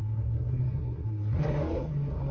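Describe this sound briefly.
Supercharged Chevy C10 pickup's engine heard from inside the cab while driving.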